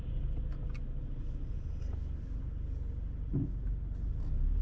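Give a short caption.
Car driving on a road: a steady low rumble of engine and tyres, with the engine note shifting up and down as the speed changes.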